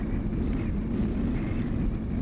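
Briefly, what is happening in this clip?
Steady rumble of wind buffeting the microphone and tyres rolling on wet tarmac, heard from a camera mounted on a moving bike.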